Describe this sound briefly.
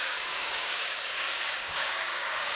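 Merchant Navy Class steam locomotive letting off steam: a loud, continuous hiss.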